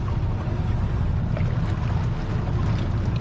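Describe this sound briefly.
Boat engine running steadily, a continuous low rumble, with wind and sea noise over it.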